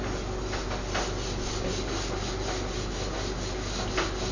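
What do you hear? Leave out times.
Steady low electrical hum and hiss of the recording's background, with a few faint ticks.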